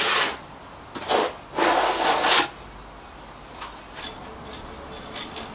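Trowel scraping mortar on a plasterer's hawk and against the brick window reveal: three scraping strokes in the first three seconds, the last the longest, then a few faint scrapes and taps.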